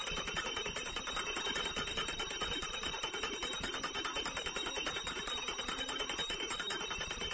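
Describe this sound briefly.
Small metal bells ringing rapidly and without a break in a steady jangle, like a puja bell rung through an aarti.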